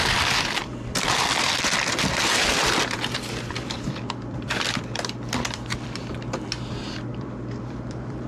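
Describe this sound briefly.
A cardboard shoebox being opened and its tissue-paper wrapping rustled and crinkled by hand, in several long stretches, with scattered knocks and scrapes of cardboard. A steady low hum runs underneath.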